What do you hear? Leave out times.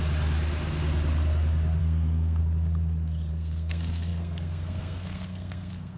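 A motor vehicle's engine passing on the road.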